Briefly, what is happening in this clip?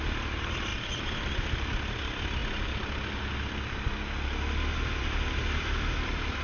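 Go-kart engine running under racing load, heard onboard, its pitch rising and falling as the kart brakes and accelerates through the corners, over a heavy low rumble of vibration.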